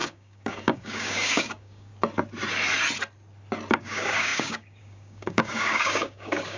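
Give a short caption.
A hand tool scraping along a wooden bow limb in quick back-and-forth strokes, taking wood off the limb.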